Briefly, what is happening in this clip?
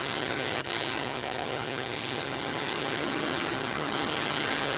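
Boeing 777's twin turbofan engines spooling up.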